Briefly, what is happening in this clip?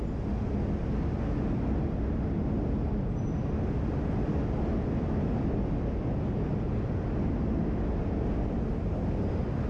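Steady wind noise buffeting the microphone, with low road rumble, while riding an electric scooter (Segway Ninebot Max G30LP) at speed.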